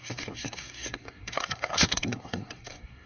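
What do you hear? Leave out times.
Irregular light clicks and rattles as a replacement alternator's pulley is turned back and forth by hand, the pulley freewheeling one way on what is taken for a one-way bearing.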